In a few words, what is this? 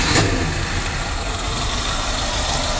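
car engine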